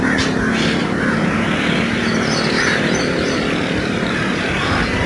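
A steady, low engine drone over an even hiss of outdoor noise.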